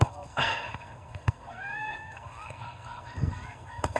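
A volleyball struck by hand outdoors: one sharp smack about a quarter second in, then a softer, duller thud near the end as play goes on.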